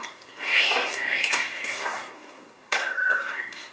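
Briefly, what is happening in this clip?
A child whistling.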